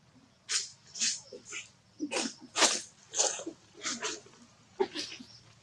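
A run of short, breathy monkey sounds, about a dozen in quick succession over a few seconds, the loudest near the middle.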